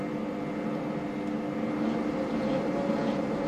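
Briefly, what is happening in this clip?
Sieg C6 lathe running on its DC motor and speed control. It first turns slowly with a steady whine.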